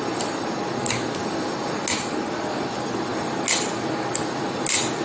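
Shimano Ultegra spinning reel being handled: several sharp, irregularly spaced clicks of its parts, over a steady background hiss.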